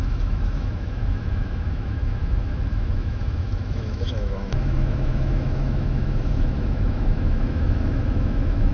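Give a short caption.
Car driving, heard from inside the cabin.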